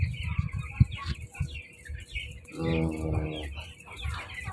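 A large flock of young broiler chicks peeping continuously, many overlapping high chirps, with one louder drawn-out call about two and a half seconds in. A steady low hum from the house's ventilation blowers runs underneath.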